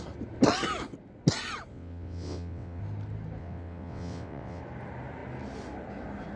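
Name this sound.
cough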